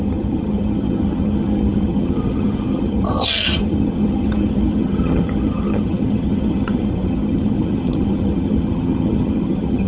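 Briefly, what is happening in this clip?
A metal spoon working thick melted chocolate out of a glass bowl into a silicone mould, over a steady low hum.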